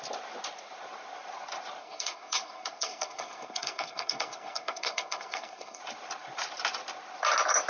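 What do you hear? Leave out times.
Cardboard jigsaw puzzle pieces clicking and tapping as they are picked up and sorted on a tabletop.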